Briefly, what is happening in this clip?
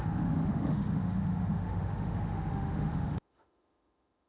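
Harley-Davidson V-twin motorcycle engine running steadily at speed inside a road tunnel, with road noise.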